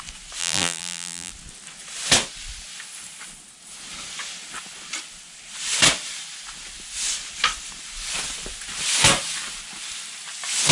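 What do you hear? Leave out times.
Sheaves of rice being threshed by hand, beaten against a slanted wooden threshing board.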